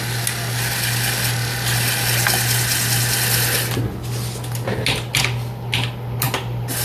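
Open 5.25-inch floppy drive running with a bare floppy disk spinning outside its jacket: a steady hum and hiss. From about four to seven seconds in, the hiss drops away and the head mechanism clicks several times as the drive tries to read a side that is not formatted.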